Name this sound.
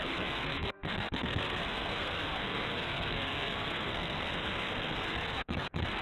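microphone noise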